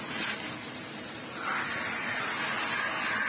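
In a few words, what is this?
rushing air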